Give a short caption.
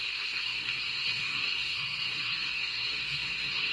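Steady hiss over a low rumble: a model steam locomotive rolling along the layout's track, its motor and wheels running evenly.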